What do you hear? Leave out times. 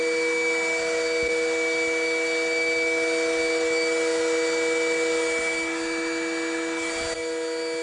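Two battery-powered inflatable-boat pumps, a Bravo BST 800 and a Bravo BTP 12 Digital, running together on their first (turbine) stage with a steady whine as they fill the boat's tubes.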